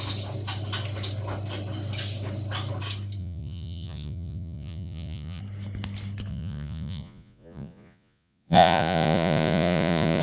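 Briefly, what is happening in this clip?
LG F1403TDS6 direct-drive front-loading washing machine running early in a short cotton cycle: a steady hum with light ticks and knocks.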